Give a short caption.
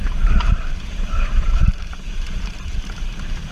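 Mountain bike rolling fast over a rough dirt trail, picked up by a handlebar-mounted action camera: a steady rumble of tyres and wind with frequent rattles and knocks from the bike, and a few brief squeals.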